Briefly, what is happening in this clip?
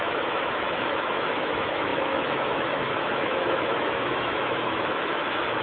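Steady hiss of background noise, even and unchanging, with no distinct events.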